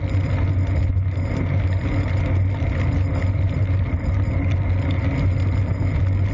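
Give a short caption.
Steady, loud, muffled rumble of road vibration and wind from a bicycle rolling along wet pavement, picked up by a GoPro Hero 2 mounted on the seat post.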